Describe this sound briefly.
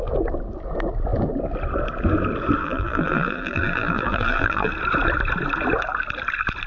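Muffled underwater gurgling and sloshing of water around a GoPro in its waterproof housing, with a steady low rumble and a faint steady hum running through it.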